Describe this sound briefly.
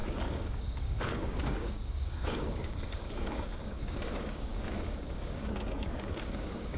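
Mountain bike descending a dirt forest trail: steady wind buffeting on the action camera's microphone over the rumble of the tyres on the dirt, with scattered short clicks and rattles from the bike.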